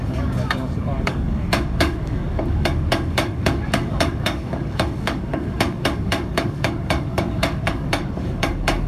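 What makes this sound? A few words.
spatula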